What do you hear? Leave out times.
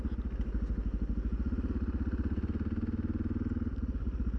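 Suzuki DR650's single-cylinder four-stroke engine breathing through an aftermarket FMF pipe and silencer, running under way on the dirt.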